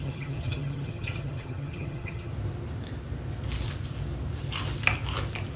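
A person chewing and biting food close to the microphone: scattered wet smacks and small crackles that are busiest around four to five seconds in, over a steady low hum.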